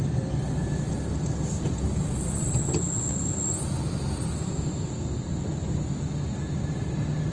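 Car driving slowly, heard from inside the cabin: a steady low rumble of engine and tyres, with one light click about three seconds in.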